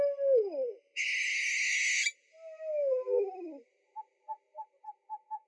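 Owl calls: a falling pitched hoot, then a loud harsh hissing screech about a second in, a second falling call, and from about four seconds a run of short pipping notes that come faster and faster.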